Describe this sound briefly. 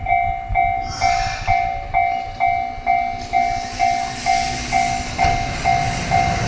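Fukui Railway Mo880 tram departing.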